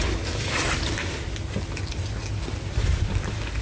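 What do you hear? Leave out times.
Scattered soft clicks and rustles as a mother cat licks her newborn kittens and gloved hands handle them.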